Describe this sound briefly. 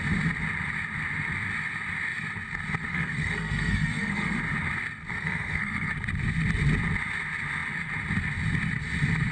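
Snowboard sliding and carving over packed snow, heard through a camera mounted on the board: a continuous scraping rumble that swells and eases with the turns, with some wind noise on the microphone.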